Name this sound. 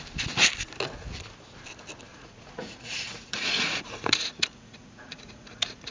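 handling noise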